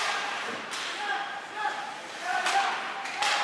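Ice hockey play in an indoor rink: several short knocks and scrapes from sticks, puck and skates on the ice, with players' shouts mixed in.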